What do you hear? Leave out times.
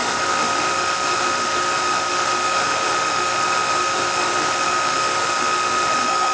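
Milling machine's end mill cutting a billet Yamaha snowmobile clutch helix under flood coolant.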